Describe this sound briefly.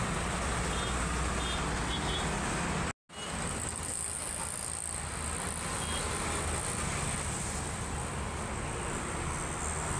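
Steady road traffic noise from passing cars, auto-rickshaws and motorbikes, with several short horn toots.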